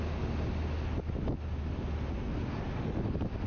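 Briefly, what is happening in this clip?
Wind buffeting the microphone of a camera riding on a moving truck, over a steady rush of road and engine noise.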